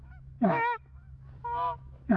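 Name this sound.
goose call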